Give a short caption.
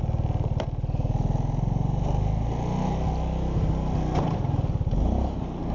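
Arctic Cat 250 ATV engine running under load in mud.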